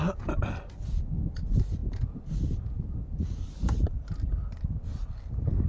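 Aerosol spray paint can hissing in several short bursts as outline strokes are sprayed, over steady wind rumble on the microphone.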